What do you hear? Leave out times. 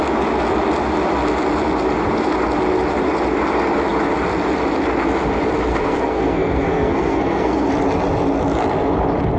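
A field of NASCAR Cup Series stock cars running at speed around the oval, their V8 engines making a loud, steady drone of many engines at once.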